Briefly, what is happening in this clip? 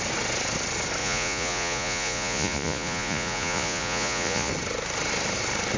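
Eurocopter EC135 twin-turbine helicopter running at flight idle on the ground, a steady turbine whine over rotor noise.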